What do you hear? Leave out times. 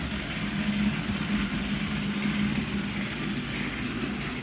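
Battery-powered Plarail toy train (TS-03 Henry) running on plastic track: a steady small electric motor whir with wheels rattling over the rails.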